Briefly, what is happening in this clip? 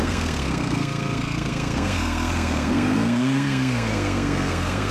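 KTM dirt bike engine running under the rider, heard close up from the bike, its pitch rising and falling several times as the throttle is opened and closed.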